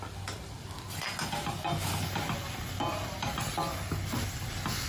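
Wooden spatula stirring sliced bitter gourd and chilli in a stainless steel pan, with repeated sharp scrapes and knocks against the metal over a steady sizzle. The stirring starts about a second in.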